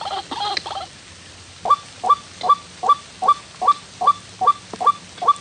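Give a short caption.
White-breasted waterhen calls.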